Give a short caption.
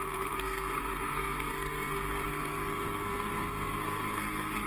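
Datsun 260Z race car's straight-six engine pulling hard at high revs, heard from inside the cockpit, its pitch climbing slowly as the car accelerates, with steady wind and road noise underneath.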